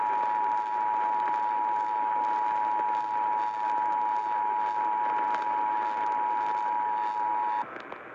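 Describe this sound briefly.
Emergency Alert System activation heard through a Sangean CL-100 radio's speaker on AM over a steady hiss of static.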